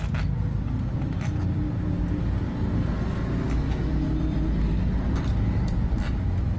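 Scattered light metallic clicks of a hand tool working bolts on a motorcycle's footrest and clutch-side bracket, over a steady low rumble of vehicle traffic.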